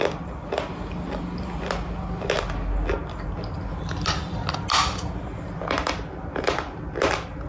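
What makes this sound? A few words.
chewing shale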